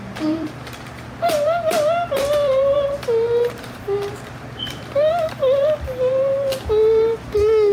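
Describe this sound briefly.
A boy singing a tune without clear words in a string of short notes whose pitch wavers and slides, with a few sharp clicks between them.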